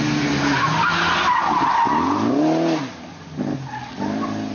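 Fiat 127 Gr.2's 903 cc four-cylinder engine revving hard as the rally car takes a tight bend, with the tyres squealing. About three seconds in, the engine note rises and falls and the sound drops away as the car pulls off.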